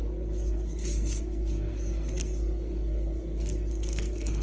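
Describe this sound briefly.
Cotton yarn and a tapestry needle being drawn through crocheted stitches: soft, scattered scratching and rustling, with a few light metallic clinks from the strap's clasp ring. A steady low hum runs underneath.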